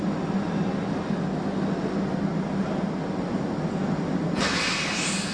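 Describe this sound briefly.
Loud, steady rumble and hum of hydroelectric powerhouse machinery at the turbine's wicket-gate servomotor, as the speed governor opens the wicket gates.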